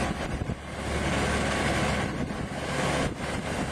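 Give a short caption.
Small petrol engine of a moving golf cart running steadily, with a loud rushing noise over it.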